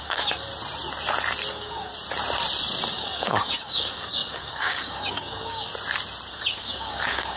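Dawn chorus of many wild songbirds: repeated thin whistled notes that fall in pitch, with softer short calls lower down and a steady high-pitched hiss underneath.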